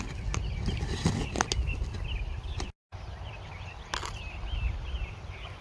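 Scattered light knocks and crunches of footsteps on gravel and of things being set down on a small camp table, over a steady low wind rumble on the microphone. Faint bird chirps run through the second half.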